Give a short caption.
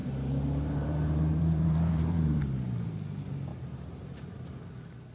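A motor vehicle passing close by.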